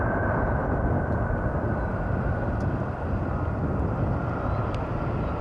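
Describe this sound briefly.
Boeing 777-300ER's two GE90 turbofans during the landing rollout.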